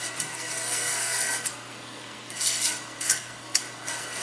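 Fingers scraping and rubbing small metal screws and parts along the grooves of an aluminium heatsink, with a few light metallic clicks. There is a stretch of scraping at first, then short scrapes and ticks in the second half.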